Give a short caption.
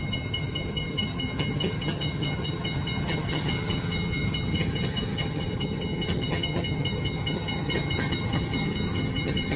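Railroad speeders (track motorcars) running past one after another, their small engines humming steadily. A grade-crossing bell rings over them in an even, repeating pattern.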